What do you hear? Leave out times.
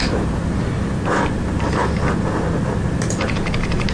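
Scattered computer keyboard key presses, about ten separate clicks at an irregular pace, over a low steady hum.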